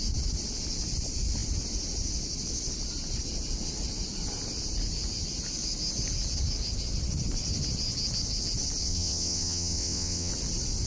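A steady, high-pitched chorus of insects chirring in the trees over a low, uneven rumble of wind and handling noise on the phone's microphone.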